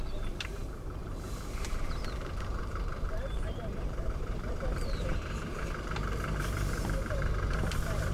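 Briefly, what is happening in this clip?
Vehicle engine idling steadily.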